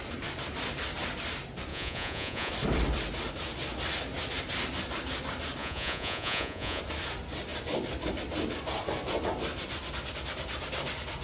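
Scouring pad scrubbing a cricket pad's surface in rapid back-and-forth strokes, with a soft bump about two and a half seconds in.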